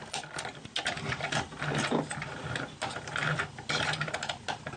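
Hard plastic parts of a vintage Tomy Karate Robot toy being handled and pressed together: a string of irregular small clicks and knocks, two sharper ones about a third of a second and one and a half seconds in, as the new ear pieces are fitted onto the robot's head.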